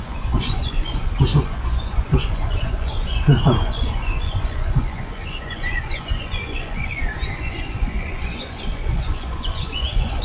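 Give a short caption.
Outdoor ambience dominated by a cricket chirping in a steady, quick, even run of pulses.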